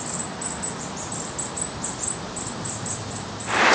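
A quick, slightly irregular series of short, high-pitched chirps, about four a second, over a low steady background rumble. A louder rush of noise comes in near the end.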